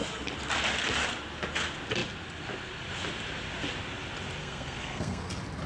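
Steady outdoor background noise, with a few brief knocks and a short rustle in the first couple of seconds.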